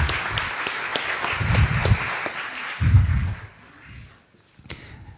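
Audience applause in a hall, fading out about three and a half seconds in, with a couple of dull low thumps partway through.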